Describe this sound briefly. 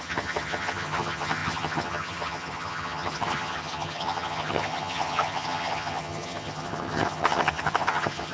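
Toothbrush scrubbing plastic phone frames in a tub of soapy water, faint and broken by several dropouts.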